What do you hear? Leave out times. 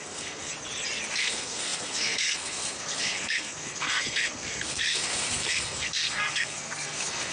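Whiskered terns calling.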